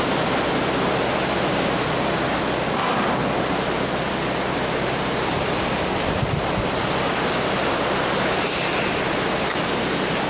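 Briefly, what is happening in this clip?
Sea surf washing steadily against the shore, with a faint low steady hum underneath.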